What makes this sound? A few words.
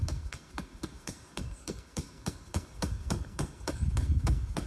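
knocking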